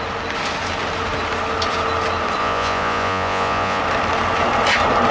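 DB Class 218 diesel-hydraulic locomotive's V12 diesel engine running as it pulls a passenger train out of the station, slowly growing louder as it comes closer. A steady whine rides over the engine, and there is a single sharp click about four and a half seconds in.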